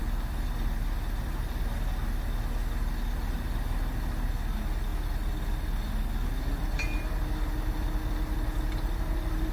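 Mobile crane's diesel engine running steadily with a low hum while it lowers a load; about five and a half seconds in, the engine's pitch rises and then holds at the higher level.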